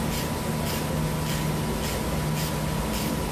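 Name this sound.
hand tool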